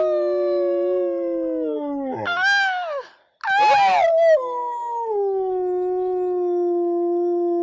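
Dog howling: two long howls. The first wavers at its start, then slides slowly down in pitch and breaks off about three seconds in. The second starts with a wobble and settles into one long, steady note.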